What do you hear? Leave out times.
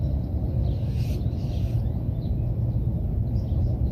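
Birds calling.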